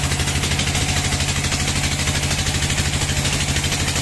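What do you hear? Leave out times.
Band sawmill running steadily, a low engine-like drone with rattle, as its blade cuts lengthwise through a large log.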